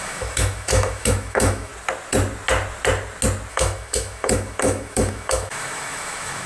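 Pestle pounding garlic and ginger in a stone mortar: about fifteen heavy knocks with a dull thud, roughly three a second, which then stop.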